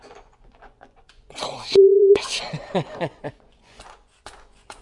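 A censor bleep: one loud, steady beep lasting about a third of a second, about two seconds in, with all other sound cut out while it plays, masking a swear word while stuck stud nuts are being forced. Around it are strained voice sounds and sharp metallic clicks and knocks from hand tools.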